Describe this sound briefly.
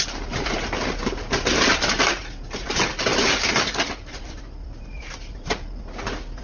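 Household objects being handled in a small kitchen: irregular clicks, knocks and light clatter as things are picked up and set down, with some rustling between them.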